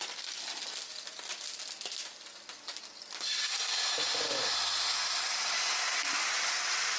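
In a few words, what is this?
griddle sizzle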